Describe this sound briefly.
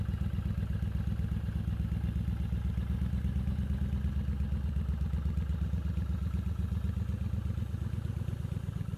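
Yamaha XVS 950 Midnight Star's air-cooled V-twin idling steadily, a rapid, even pulse.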